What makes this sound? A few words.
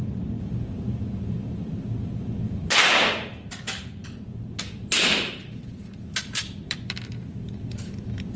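rifle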